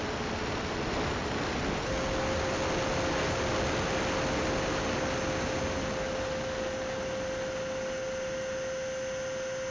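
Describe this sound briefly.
Electric ducted-fan motor of an RC model Mirage 2000 jet, run on a 6S battery and heard from a camera on board.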